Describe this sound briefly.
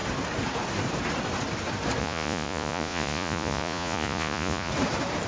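Heavy hail and rain pelting down, a steady dense noise with many sharp ticks of hailstones striking the ground.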